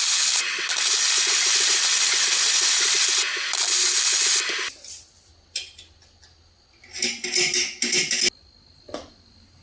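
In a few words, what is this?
metalworking tool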